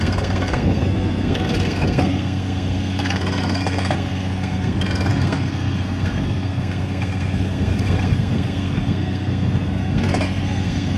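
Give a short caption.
Truck-mounted water-well drilling rig at work, a continuous rapid hammering as the drill bores down over a steady low engine hum, with cuttings and spray blowing out of the hole.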